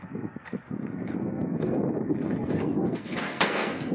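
Footsteps crunching on gravel while walking up to a gas grill, then a short, sharp metal rattle near the end as the grill lid is tugged; the lid is stuck and won't open.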